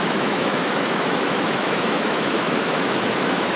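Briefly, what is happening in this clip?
Rushing river rapids: a steady hiss of white water.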